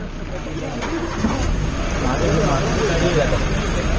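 Open safari jeep engine idling with a steady low hum, under quiet voices of people talking.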